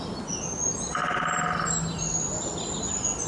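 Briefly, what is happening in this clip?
Garden birdsong: many small birds chirping and trilling high.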